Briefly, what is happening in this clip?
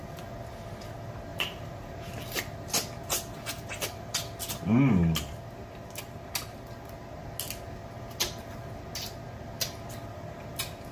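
Boiled snow crab leg shells cracking and snapping as they are broken open by hand: a string of sharp, irregular clicks.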